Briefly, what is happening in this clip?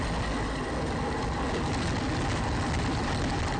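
Steady, loud rush of wind and tyre roar from a gravity racer rolling downhill on asphalt at speed, with a thin steady whine above it.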